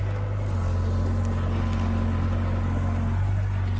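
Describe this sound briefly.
Diesel engine of a Caterpillar tracked excavator running with a steady low hum as the machine crawls forward and pushes earth with its dozer blade.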